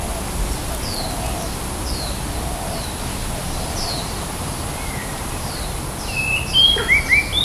Soundscapes > Nature
TPE-011 Taiwan Park Birds & White Noise Background
A snapshot of sounds recorded in a park in Taiwan August 2025 with bird sounds, a dog barking irregularly, cars in background which sounds a little bit like "white noise".
Bird-sounds, Field-Recording